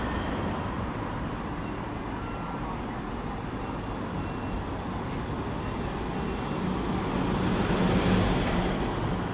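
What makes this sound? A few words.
road traffic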